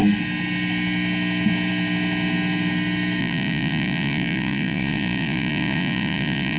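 Electric guitar rig left live after the playing stops, giving a steady electrical mains hum with several buzzing overtones. A brief knock comes just after the start, a small click about one and a half seconds in, and more knocks at the very end.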